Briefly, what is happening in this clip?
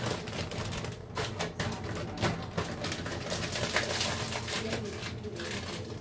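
Kitchen items handled during coffee-making: scattered clicks and light knocks.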